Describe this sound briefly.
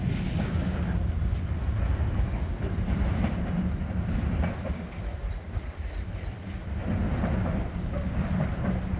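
Freight train's autorack cars rolling past at close range: a steady rumble and clatter of wheels on rail.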